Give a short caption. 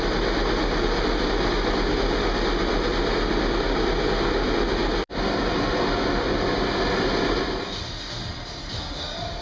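A steady, loud roar of a cruise ship's funnel and deck machinery mixed with wind on the open top deck.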